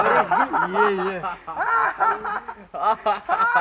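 Laughter: a voice snickering and chuckling in short broken bursts, with quicker chopped bursts near the end.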